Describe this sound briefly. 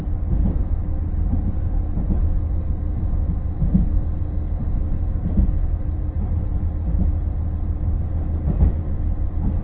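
Running sound of a JR KiHa 48-500 diesel railcar heard from inside the car: a steady diesel engine rumble and wheels running on the rails, with a few sharp knocks.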